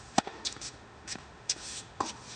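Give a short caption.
Tennis balls struck with a racket in a hard-court rally.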